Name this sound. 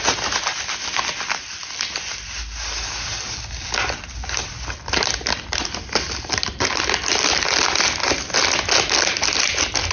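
crinkling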